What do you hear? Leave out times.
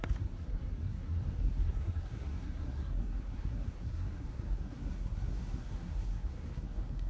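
Steady low rumble of engine and tyres heard from inside a car's cabin while it drives slowly.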